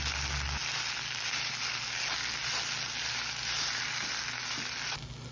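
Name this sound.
sizzling rice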